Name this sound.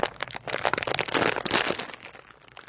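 plastic bag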